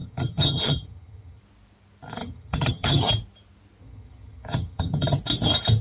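Steel valves with their coil springs and retainers clinking and rattling against the aluminium cylinder head of a KTM LC4 640 as they are slid into the valve guides, in three short bursts about two seconds apart.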